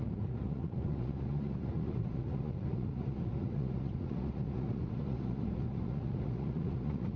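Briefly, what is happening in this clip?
Steady cabin noise inside a Boeing 777-300ER in descent: an unbroken low drone of its GE90 engines and the air rushing past the fuselage, with a faint steady hum in it.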